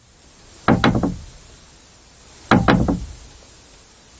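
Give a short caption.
A cat's paws rattling a metal window latch and stay arm against the frame.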